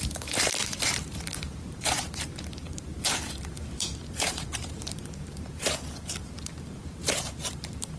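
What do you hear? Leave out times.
A handful of thick slime being stretched, folded and squeezed by hand, giving sticky crackles and pops.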